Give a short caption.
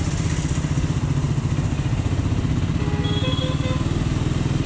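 Triumph Scrambler 400's single-cylinder engine running steadily while ridden in slow city traffic. Vehicle horns honk a few times.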